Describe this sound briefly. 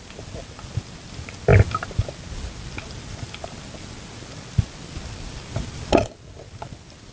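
Muffled underwater sound from a diving camera's housing: gurgling bubbles and scattered clicks and knocks, with a few louder gurgling bursts.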